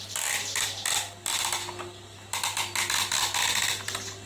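Plastic parts of a take-apart toy truck clicking as they are worked by hand. There are two runs of quick, ratchet-like clicks, the second longer and denser.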